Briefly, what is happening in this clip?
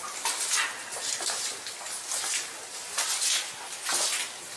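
Footsteps on small loose rocks on a cave floor, with reverberation.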